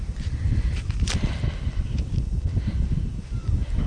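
Footsteps of someone walking, under a low, uneven rumble, with a sharp click a little over a second in.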